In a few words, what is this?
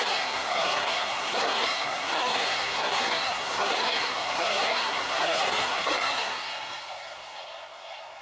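freight train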